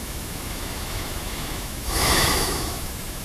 Soundscapes > Indoors
The sound of a man breathing while deep sleeping in REM phase.
breathing, sleep, sleeping